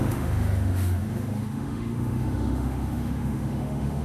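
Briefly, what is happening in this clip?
Low, steady engine hum of a motor vehicle running nearby.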